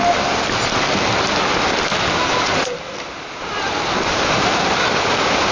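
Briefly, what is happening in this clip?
Steady rush of flowing water with a few sharp clicks.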